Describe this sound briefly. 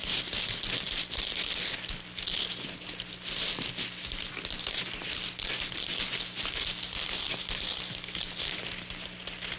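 Leaves and stems rustling and crackling as a terrestrial orchid is pulled up by hand out of dense ground vegetation, with irregular snaps and crinkles throughout.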